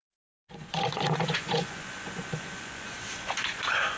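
Dead silence for a moment at an edit, then bumps, knocks and rustling as a camera is handled and moved, with a faint steady high whine in the middle.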